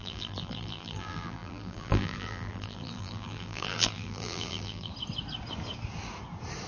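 A disposable lighter being struck once with a sharp click about four seconds in, to light a firework fuse; a dull thump comes about two seconds in. Outdoor chirping in short rapid trains runs underneath.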